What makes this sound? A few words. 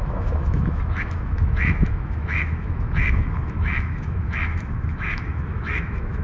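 duck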